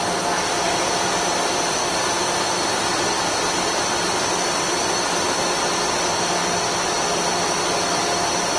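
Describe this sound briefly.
Machinery in a Knox-class frigate's steam engine room running underway: a loud, even rush of noise with several high, steady whines on top, unchanging throughout.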